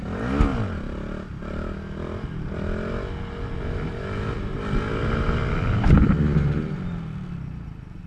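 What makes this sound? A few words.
motorcycle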